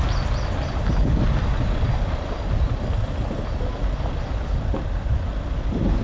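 Dacia Duster driving, a steady low rumble of engine and road noise with a few irregular knocks.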